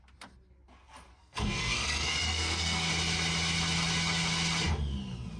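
1958 Chevy Impala's 348 V8 being cranked by its starter for about three seconds, starting about one and a half seconds in and stopping abruptly. It turns over evenly without firing, because the distributor rotor is off, to blow out oil put in the cylinders earlier; it turns over great.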